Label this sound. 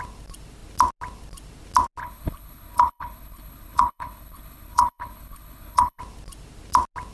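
water drop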